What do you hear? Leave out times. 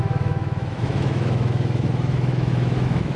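An engine running steadily.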